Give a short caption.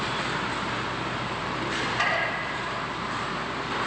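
Steady hum and hiss of a fast-food restaurant dining room, air conditioning and ceiling fans running, with faint distant voices.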